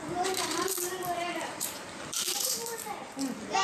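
Thin fried chips crackling in a plastic tub as a hand grabs some, in two short crisp bursts: one about a second in and one past two seconds.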